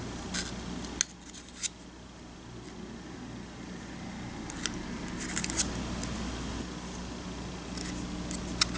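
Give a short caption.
Aluminium foil baking cup crinkling and clicking in the fingers as small balls of bread dough are pressed into it: scattered short, crisp crackles in small clusters.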